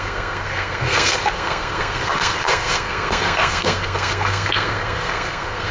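Paper card stock being handled and laid down on a table: scattered soft rustles and light taps of cards sliding and being set down, the sharpest tap about three and a half seconds in.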